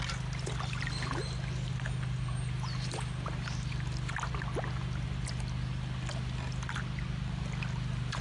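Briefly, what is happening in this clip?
Kayak paddling: irregular splashes, drips and trickles of water as the paddle blades dip in and lift out, over a steady low rumble.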